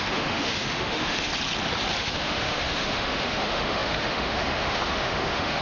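Ocean surf washing through shallow water, a steady rush with wind buffeting the microphone.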